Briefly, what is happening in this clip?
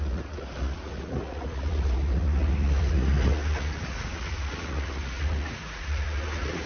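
Wind buffeting the microphone on a moving motorboat, a heavy uneven rumble over the rush of water along the hull.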